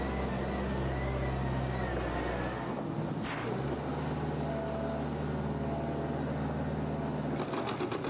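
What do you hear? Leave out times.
Diesel engine of a compact farm wheel loader running steadily.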